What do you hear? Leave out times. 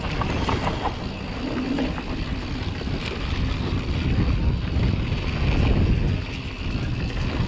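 Mountain bike rolling fast down a dry dirt trail: tyres rumbling over dirt and wind rushing over the bike-mounted microphone.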